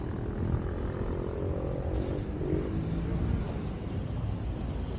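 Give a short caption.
Street traffic: a steady low rumble of passing vehicles.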